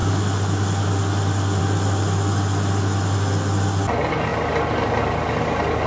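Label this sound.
drilling rig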